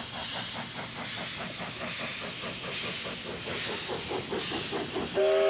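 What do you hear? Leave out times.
Steam locomotive working steadily, its exhaust chuffing in an even beat over hissing steam.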